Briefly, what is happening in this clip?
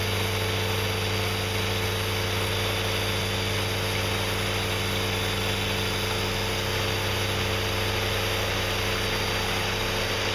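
Wood-Mizer LT40 portable band sawmill.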